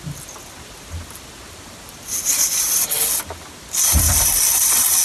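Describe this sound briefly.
Toothbrush bristles scrubbing a water turtle's wet shell.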